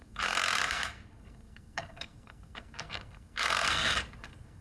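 A 3/8-inch cordless electric impact gun hammering in two short bursts about three seconds apart, loosening the bolts of a plastic pump's discharge manifold, with a few light clicks in between.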